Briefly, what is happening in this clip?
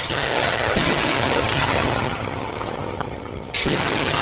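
Aerial firework shells bursting.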